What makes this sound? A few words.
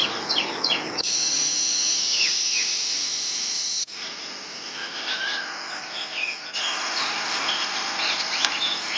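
birds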